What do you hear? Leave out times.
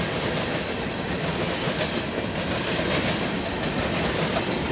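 Freight train tank cars rolling past close by: a steady noise of steel wheels on rail, with repeated clicks as the wheels cross the rail joints.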